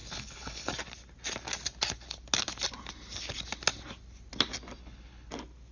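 Trading cards being handled and shuffled by hand: irregular quick rustles and light snapping sounds as the card stock slides and flicks against itself.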